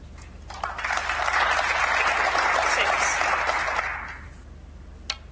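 Audience applauding for about three seconds, swelling up and then dying away, followed by two sharp clicks near the end.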